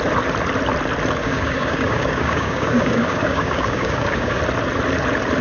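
Small forest stream running over rocks in a small cascade: a steady, even water rush.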